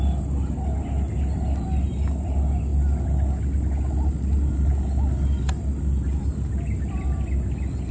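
Outdoor ambience: a steady low rumble and a steady high-pitched whine, with faint short animal calls repeating about twice a second for the first half and a few single calls after that.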